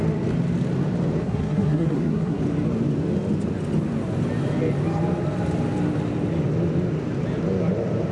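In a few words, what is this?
race car engine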